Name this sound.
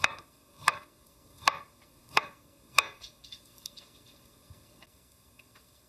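knife chopping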